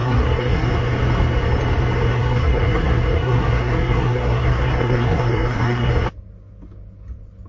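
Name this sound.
stand mixer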